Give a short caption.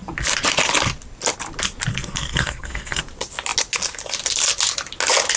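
Foil baseball card packs being torn open and their wrappers crinkled, in three spells of tearing and rustling with quiet gaps between.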